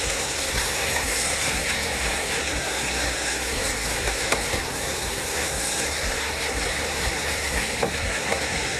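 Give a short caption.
Mushrooms, capsicum and masala sizzling as they fry in a non-stick pan, with a wooden spatula stirring and scraping through them. A low hum pulses on and off steadily underneath.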